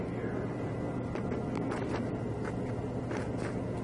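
Steady low hum with a few light clicks and taps scattered through it.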